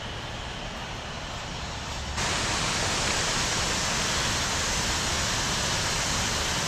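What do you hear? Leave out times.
Water pouring over a dam spillway.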